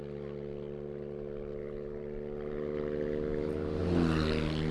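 Airboat engine and propeller running steadily, a loud, even drone. About four seconds in it grows louder, with a slight dip in pitch and a rush of propeller wash.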